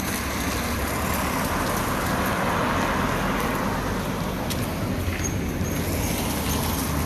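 City street traffic: a steady rumble of motor vehicles, with one passing that swells about two and a half seconds in and fades again.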